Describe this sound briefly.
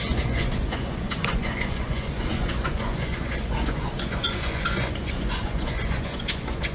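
Chopsticks clicking and scraping against a hot-pot container as food is picked out, with scattered small clicks of eating, over a steady low hum.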